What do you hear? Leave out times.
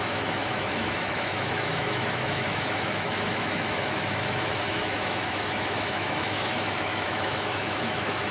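Steady rushing background noise with a low hum and no distinct events.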